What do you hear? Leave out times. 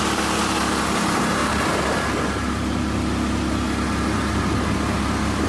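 Mud-Skipper 8–16 hp Sport surface-drive mud motor's small gasoline engine running steadily as it pushes the jon boat along.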